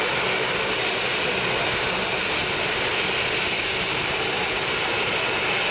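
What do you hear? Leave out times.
AgustaWestland AW139 helicopter on the ground with its twin turboshaft engines and rotor running: a steady turbine whine over the rotor's noise, held at ground running for a hot load.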